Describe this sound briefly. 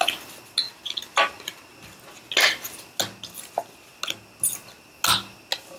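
Playing cards being handled and set down on a glass tabletop: quiet, irregular light clicks and taps, a few of them louder.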